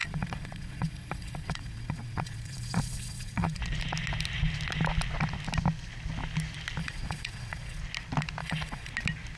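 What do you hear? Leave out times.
A boat's engine running with a steady low hum, under many irregular sharp ticks and knocks from rain and the camera being handled on the wet deck.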